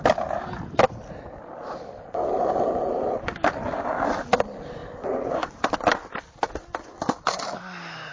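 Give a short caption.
Skateboard wheels rolling on concrete in repeated runs, picked up close by a wireless mic worn by the skater. The rolling is broken by many sharp clacks of the tail popping, the board landing and hitting a concrete ledge during grind and slide attempts.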